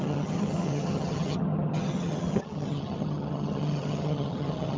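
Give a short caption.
Automotive paint spray gun hissing steadily as paint is sprayed onto a car door, over a steady low hum.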